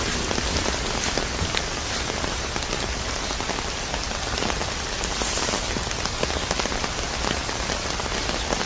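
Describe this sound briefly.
Steady rain falling, an even hiss with many close drops ticking through it.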